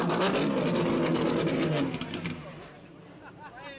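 TC Pista race car's engine running loud and close, then dropping away sharply about two and a half seconds in. Voices follow near the end.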